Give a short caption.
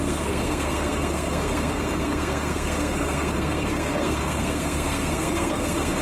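Large farm tractor diesel engines running, their pitch stepping up and down as they work, while forage wagons unload chopped maize silage.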